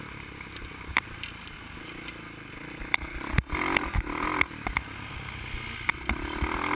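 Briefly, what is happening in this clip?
Dirt bike engine running along a bumpy trail, surging several times as the throttle opens and easing off between. Short knocks and rattles from the bike going over the bumps run throughout.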